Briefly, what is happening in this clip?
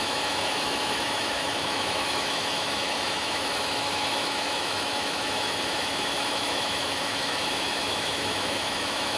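Handheld hair dryer blowing steadily, a rush of air with a faint steady whine from its fan motor.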